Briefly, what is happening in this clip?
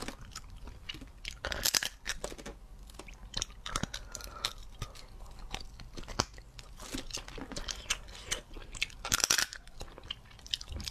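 Cooked crawfish shells cracking and crunching as they are pulled apart by hand and bitten, with chewing, picked up close by a clip-on microphone. A dense run of sharp crackles and snaps throughout.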